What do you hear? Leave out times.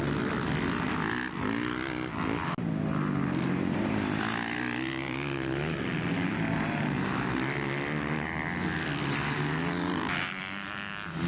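Motocross bikes racing past on a dirt track, their engines revving up and down repeatedly as riders open and close the throttle through corners, with several bikes audible at once at times.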